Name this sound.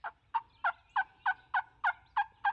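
turkey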